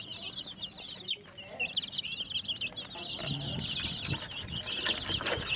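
A flock of young chicks peeping continuously in rapid, high cheeps. In the second half, water is poured from a plastic jug into a plastic-bottle drinker among them.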